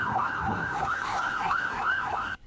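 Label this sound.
siren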